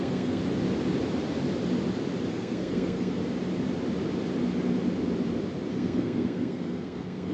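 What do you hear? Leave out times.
A Madrid Metro series 7400 train running through the station without stopping: a steady rumble of wheels on rail with a constant electrical hum.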